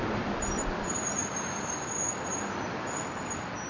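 Outdoor street ambience: a steady haze of distant traffic with a few faint, high chirps, starting to fade out near the end.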